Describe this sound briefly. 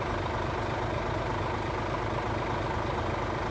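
A steady engine idling, an even hum that does not change.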